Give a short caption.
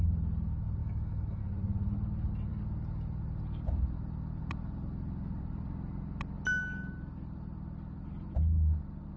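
Jeep Wrangler engine running at low revs as it crawls up rock ledges, with a few short low surges of power.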